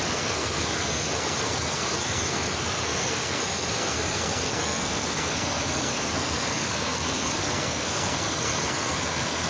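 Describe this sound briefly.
Mountain stream rushing over rock cascades below a waterfall: a steady, even rush of falling water that does not change.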